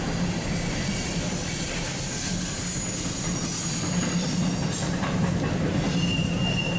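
CSX double-stack intermodal freight train rolling past at close range: a steady rumble of wheels on rail, with brief high squeals from the wheels.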